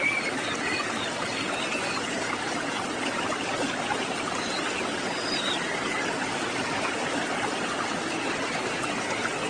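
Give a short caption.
A shallow rocky river flowing over and around boulders, a steady rushing and trickling of water.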